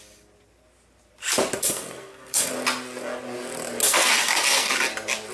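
Beyblade X spinning tops launched into a plastic stadium and battling: a sharp clatter about one and a half seconds in, then continuous loud grinding and clattering of the tops against each other and the stadium walls, loudest around the middle, with a sharp knock at the end.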